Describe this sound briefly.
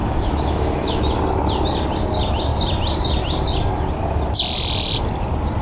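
Spotted towhee calling.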